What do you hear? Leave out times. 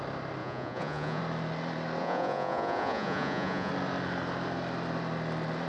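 Motorcycle engine running under way, heard from a camera mounted on the bike, over a steady rush of wind noise.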